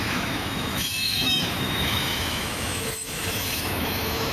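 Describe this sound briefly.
Double-stack intermodal freight train rolling past steadily, a continuous rumble of cars on the rails with high-pitched wheel squeal that comes and goes.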